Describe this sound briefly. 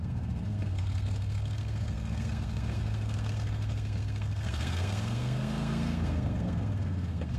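The engine of a 1988 Ford E250 camper van running and being revved over and over by the gas pedal, its pitch rising and falling between blips; it is heard with the engine cover off. The van has sat for about 20 years and the engine has just been brought back to running after a fuel tank replacement and spark plug work.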